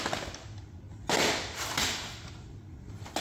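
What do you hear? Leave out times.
VHS cassettes and their hard plastic cases being handled, giving about ten sharp clicks and clacks at uneven intervals, some with a short rattle after them.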